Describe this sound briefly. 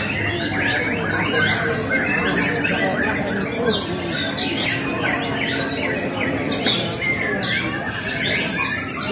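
Many caged songbirds singing at once in a songbird contest: a dense, overlapping chorus of rapid chirps and quick rising and falling whistled notes.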